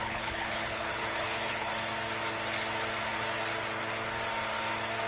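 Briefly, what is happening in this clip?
Kubota MG73 tractor's diesel engine running at a steady speed while it pulls a rotary tiller through dry stubble, a constant even drone with no change in pitch.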